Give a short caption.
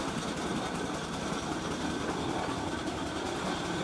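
Steam showman's engine running along a road: a steady, dense mechanical noise that holds at an even level without pauses.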